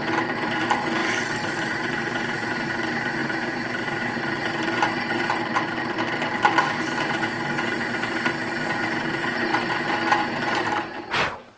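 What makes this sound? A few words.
electric motor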